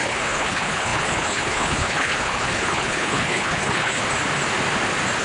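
Mountain valley stream flowing: a steady, even rush of water.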